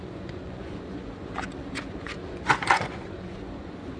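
Metal hand tools being handled and set down in a toolbox drawer and tool cart: a few short clinks and knocks, the loudest pair close together about three seconds in, over a steady low hum.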